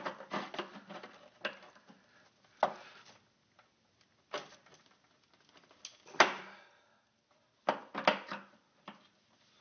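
Large tongue-and-groove pliers clicking and knocking against the hex of an electric water heater's failed lower heating element as it is loosened from the tank: a string of separate metal knocks and clicks with short pauses, the loudest about six and a half seconds in.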